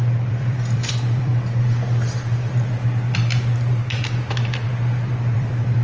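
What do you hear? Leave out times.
Pen tip tapping the keys of a desk calculator: a handful of short, scattered clicks over a steady low hum.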